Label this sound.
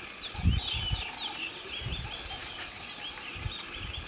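cricket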